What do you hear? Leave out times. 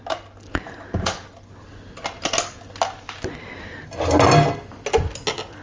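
Clicks, knocks and clatter of a hand mixer and kitchen utensils being handled.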